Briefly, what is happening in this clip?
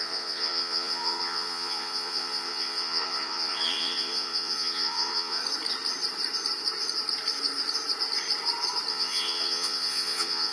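Steady, finely pulsing high-pitched drone of a forest insect chorus.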